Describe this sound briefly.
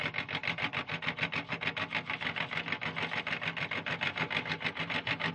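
Meat grinder running steadily while it crushes falsa berries and their seeds: a continuous machine whir with a fast, even rattle.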